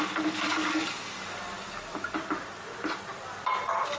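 A hand stirring crushed grapes with water and sugar in a large plastic jar: quick clicks and taps for about a second, then a few scattered softer taps and two sharper knocks near the end.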